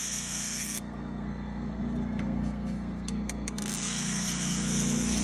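A baitcasting reel's drag buzzing as a hooked catfish pulls line off against it, in two runs: one of about a second and a half at the start and a longer one from about three and a half seconds in, with a few sharp ticks between.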